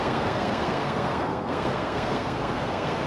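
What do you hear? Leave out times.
Steady rush of wind on the microphone from a snowmobile moving at speed, with the Arctic Cat F7 Firecat's two-stroke engine and track running underneath.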